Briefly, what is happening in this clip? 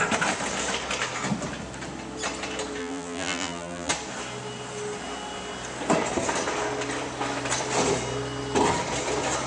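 Demolition work on concrete: many irregular metallic clanks and knocks over a steady machine hum.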